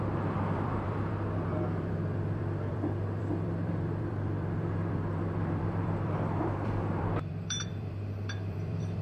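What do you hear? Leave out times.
Steady low hum with a haze of room noise.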